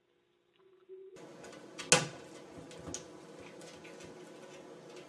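Kitchen cabinet door being pulled at by a cat's paw: one sharp wooden knock about two seconds in as the door swings back against the frame, then lighter clicks and taps.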